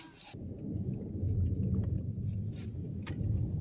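Car driving slowly, heard from inside the cabin: a steady low engine and road rumble that comes up about half a second in, with a few light clicks.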